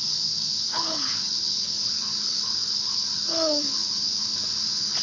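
A steady, high-pitched chorus of insects, with two brief falling calls about a second in and again past halfway.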